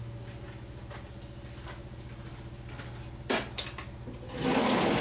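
Workshop handling noises over a steady low hum: one sharp click about three seconds in, then about a second of scraping ending in a sharp knock.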